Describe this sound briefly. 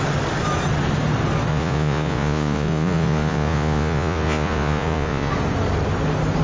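Road traffic: car engines running in slow street traffic, a steady mix of engine hum and road noise.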